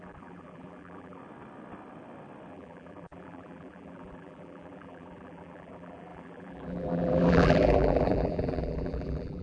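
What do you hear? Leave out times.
Paramotor two-stroke engine running at low throttle as the trike touches down and rolls on grass.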